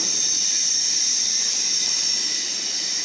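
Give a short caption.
A loud, steady, high-pitched hiss with a few faint whining tones, opening with a single click.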